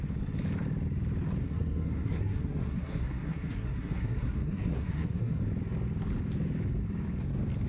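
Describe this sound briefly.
A small engine running steadily with a loud, low drone, with scattered knocks and clatter over it.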